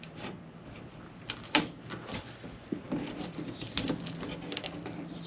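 Scattered clicks and knocks of a hot-glued wooden edge board being worked loose from the edge of an epoxy van floor, with a faint low steady creak or tone midway.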